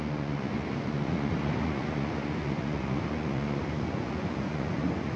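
Steady roar of rough ocean surf breaking on the beach, mixed with wind buffeting the microphone.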